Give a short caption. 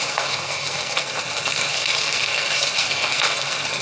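Egg, potato and onion omelette mixture sizzling faintly as it goes into hot olive oil in a non-stick frying pan. A metal spoon scrapes and clinks against the glass bowl.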